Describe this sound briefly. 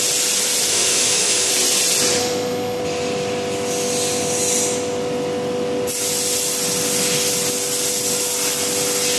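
Fiber laser bevel tube cutting machine at work: a steady hiss of the cutting head's gas jet that breaks off briefly a few times between cuts, over a steady machine hum.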